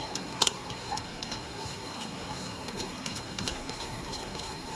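Light metallic clicks and ticks from a Honda Dash engine's cam sprocket and timing chain being handled while the cam timing is set. One sharper click comes about half a second in, then fainter scattered ticks.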